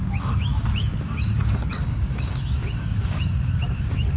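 A bird calling over and over: short, quickly rising chirps, about two or three a second.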